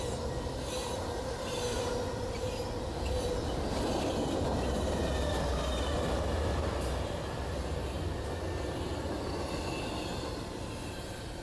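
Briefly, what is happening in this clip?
Double-stack container freight train rolling past at close range: a continuous rumble of wheels on rail with a steady tone and regular rhythmic clicks as the wheelsets pass.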